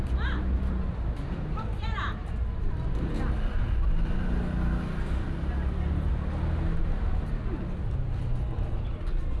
五雲宮活動中心, 白沙屯 Tongxiao Township - In the parking lot
Matsu Pilgrimage Procession, Crowded crowd, Fireworks and firecrackers sound